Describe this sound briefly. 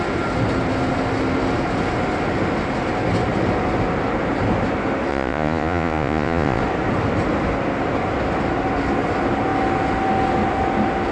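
Running noise of the NO.DO.KA electric train heard from inside.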